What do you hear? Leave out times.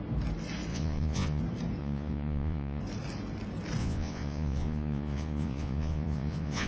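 A small blade cutting and scraping into a block of stacked thin coloured layers, in irregular short crisp strokes and scratches over a steady low hum.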